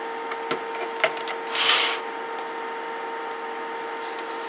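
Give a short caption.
Handling noise from an opened CB radio chassis being picked up and turned over on a workbench.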